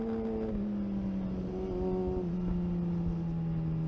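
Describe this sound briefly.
Onboard sound of a racing superbike's engine at speed.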